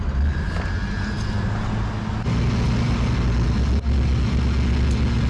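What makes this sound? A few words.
brake clips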